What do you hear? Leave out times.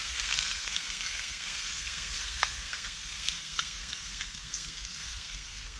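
Sausages sizzling in a frying pan, a steady hiss with scattered short clicks and pops.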